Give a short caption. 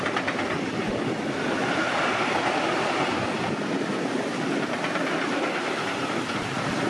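DB Class 155 electric locomotive approaching and passing with a long train of hopper wagons, the wheels rolling loudly over the track.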